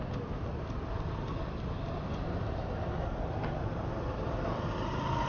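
Busy street ambience with steady motor-vehicle traffic noise. A vehicle engine grows louder near the end.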